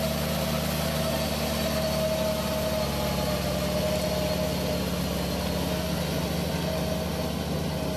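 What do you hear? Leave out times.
Kubota L5018 tractor's diesel engine running steadily under load while it pulls a rotary tiller through a rice paddy.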